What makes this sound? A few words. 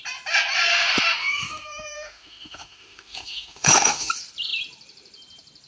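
rooster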